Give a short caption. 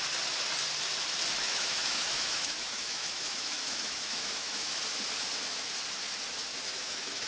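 O scale toy trains running on three-rail track.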